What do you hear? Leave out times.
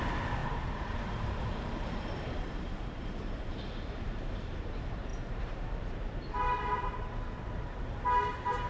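Downtown city traffic noise with a steady low rumble of cars and the street.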